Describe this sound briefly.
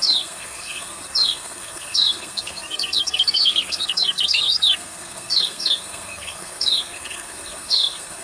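Kecial kuning, a yellow white-eye, singing: a long run of short, high, downward-slurred chirps. Some come singly with gaps and some run together in fast, dense bursts.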